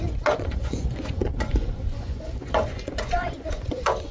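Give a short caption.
Metal spatula scraping and tapping in a blackened metal pan of embers as flatbread is turned and pressed, a string of short clicks and scrapes over a low steady rumble.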